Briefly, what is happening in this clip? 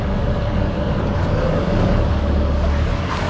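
A fire rescue boat's engines run low and steady as the boat is manoeuvred into its slip to dock.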